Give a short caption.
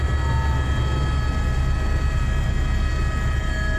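Helicopter cabin noise in steady flight: a loud low rotor drone with fine rapid pulsing, under several steady whining tones from the engine and transmission.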